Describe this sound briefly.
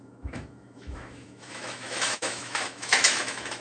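A few sharp clinks of a fork and plate.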